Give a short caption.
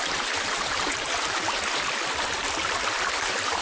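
Steady rushing and babbling of flowing stream water, with a few brief high chirps now and then.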